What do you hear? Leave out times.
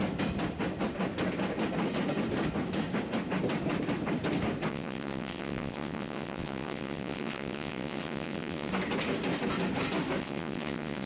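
Steam-hauled passenger train behind GWR Modified Hall No. 6990 Witherslack Hall running at speed, heard from aboard the carriages: a steady rumble with a rapid, even beat of clicks from the wheels and locomotive.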